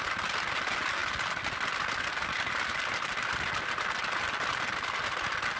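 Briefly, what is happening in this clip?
Steady road noise of a car driving on a wet road: tyre hiss and engine noise, even throughout with no changes.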